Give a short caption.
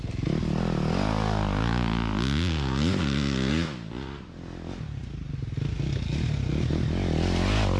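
Off-road racing dirt bikes revving as they pass one after another, engine pitch repeatedly climbing and dropping as riders work the throttle and gears.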